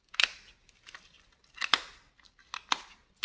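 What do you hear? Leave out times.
Earth-leakage circuit breakers being switched back on one after another after tripping in a test: five or six sharp snaps of their toggle handles, irregularly spaced.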